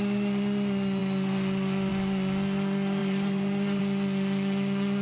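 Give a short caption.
Quadcopter motors and propellers running steadily, recorded up close by the GoPro mounted on the frame.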